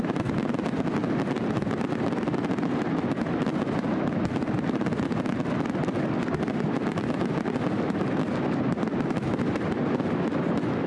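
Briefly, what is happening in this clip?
Display fireworks bursting overhead in a dense, continuous barrage of crackles and bangs, with no let-up in loudness.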